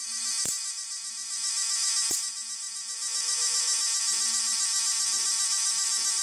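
High-voltage arc from a homemade IGBT electric fishing machine, buzzing loudly and steadily between two wire electrodes. Sharp snaps come about a second in and again about two and a half seconds in, and the buzz grows louder about three seconds in as the arc flares.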